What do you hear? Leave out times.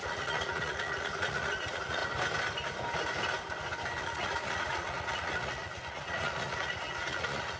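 Steam engines running past on the road.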